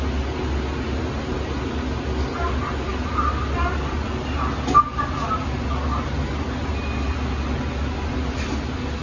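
Mitsubishi machine-room-less traction lift car running down one floor, a steady low rumble, with a sharp click about five seconds in as it arrives.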